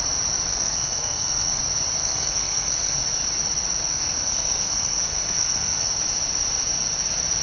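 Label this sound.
insects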